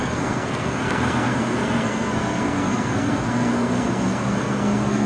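A motor running steadily with a low, pitched hum whose tone shifts in the second half.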